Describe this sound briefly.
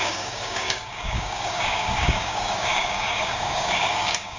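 Battery-powered toy train's small electric motor and gears whirring steadily.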